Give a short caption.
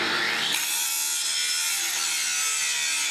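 Angle grinder grinding cast-iron pump castings.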